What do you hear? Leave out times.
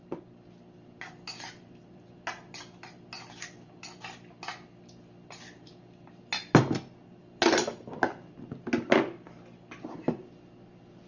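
Metal spoon clinking against a stainless steel bowl, with metal utensils handled and set down on a wooden board: scattered clinks and clanks.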